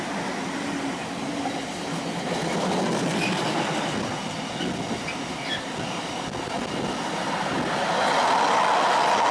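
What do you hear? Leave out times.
Container freight train's wagons rolling past close by.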